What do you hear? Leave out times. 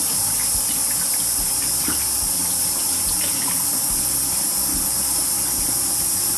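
Kitchen sink tap running steadily.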